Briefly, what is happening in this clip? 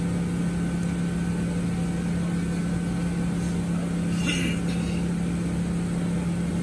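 Steady cabin drone of a Boeing 777-300ER climbing after takeoff, heard inside the cabin: its GE90 engines at climb power and the airflow give a strong, constant low hum with a few faint steady whine tones.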